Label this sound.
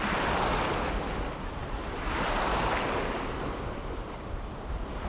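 ocean waves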